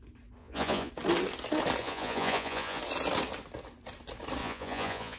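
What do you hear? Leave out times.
A crinkly bag of Middlesworth sour cream and onion potato chips being pulled open and tipped, with chips spilling onto a wooden cutting board.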